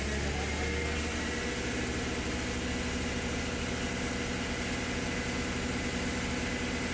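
Mobile crane's diesel engine running at a steady speed.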